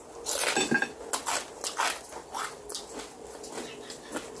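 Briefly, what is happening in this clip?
Chewing crispy roast pork crackling: quiet, irregular crunches and crackles of the skin being bitten and chewed, with a faint steady hum underneath.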